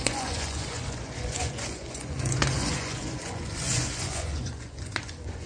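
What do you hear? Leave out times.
Pepper plant leaves and stems rustling and crinkling as hands handle them.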